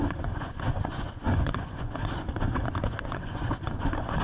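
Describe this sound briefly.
Walking through tall dry grass: rustling and brushing of stalks and footsteps, with wind rumbling on the body-worn camera's microphone.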